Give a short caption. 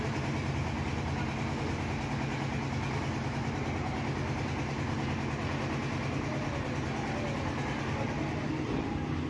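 Drum concrete mixer running with a steady low mechanical drone.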